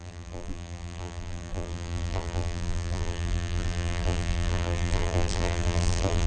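Silicone spatula stirring gravy in a pan as cornflour slurry is mixed in to thicken it, with soft scrapes and taps against the pan. Underneath runs a steady low hum that grows gradually louder.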